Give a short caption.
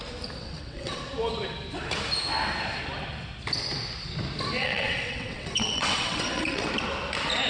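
Doubles badminton play: sharp racket strikes on the shuttlecock and short high squeaks of court shoes on the floor, echoing in a large hall, with voices in the background.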